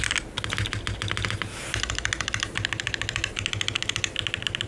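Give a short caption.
Typing on a Bakeneko mechanical keyboard with a polycarbonate plate and OP Black switches, lubed with 205g0 and fitted with 0.15 mm switch films.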